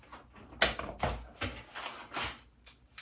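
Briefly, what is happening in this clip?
Someone handling small objects at a bathroom counter.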